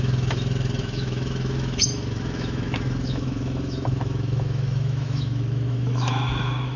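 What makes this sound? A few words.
engine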